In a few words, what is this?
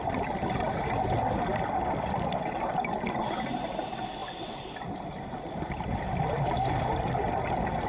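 scuba bubbles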